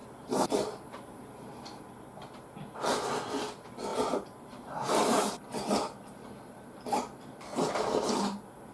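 Close-up mouth sounds of someone eating from a bowl held to the lips: slurping and sucking in food with chopsticks. It comes as a string of short noisy slurps, with longer ones around the middle.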